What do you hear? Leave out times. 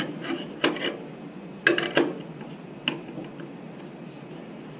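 Tools and engine parts being handled during the repair.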